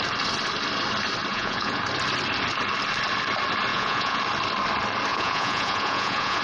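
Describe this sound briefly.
Raw mutton pieces sizzling in hot cooking oil as they are dropped into the pot, a steady hiss that grows a little louder as more pieces go in.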